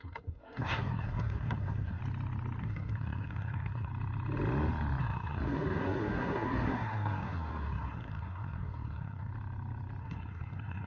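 Outboard motor starting about half a second in after a few clicks, then running steadily, revved up and back down partway through before settling again. It runs now that its blocked carburettor main jet has been cleared.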